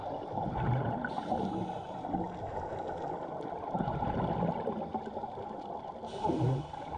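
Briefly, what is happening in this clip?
Underwater sound: a steady muffled rush.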